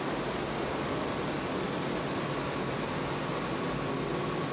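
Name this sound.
background noise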